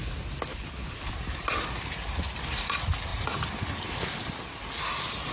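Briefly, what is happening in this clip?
Chopped green beans sizzling in a frying pan over a wood fire as they are poured in and stirred, with a metal spoon clinking and scraping against the pan.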